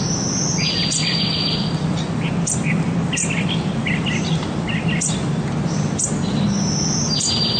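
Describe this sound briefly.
High, bird-like chirps and short whistles, with a buzzy trill.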